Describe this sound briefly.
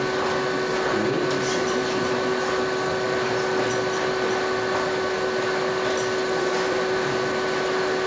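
Steady electric whine of a humanoid robot's joint motors and drives, several fixed pitches held throughout, with scattered soft clicks and knocks as the robot steps and balances.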